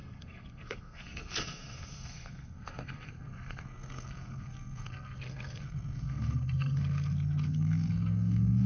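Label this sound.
engine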